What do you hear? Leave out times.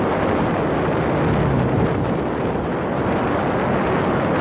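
Steady rush of wind on the microphone of a moving motor scooter, with the scooter's engine running underneath.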